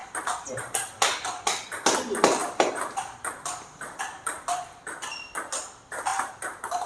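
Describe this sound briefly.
Table tennis rallies: the ball clicking back and forth between the paddles and the table in quick runs of hits, with short pauses between points.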